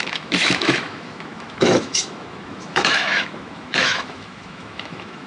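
Metal tongs clinking against a stainless steel pot while stirring soba noodles in boiling water: about four sharp clinks, roughly a second apart.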